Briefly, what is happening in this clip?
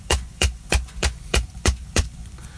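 Batoning.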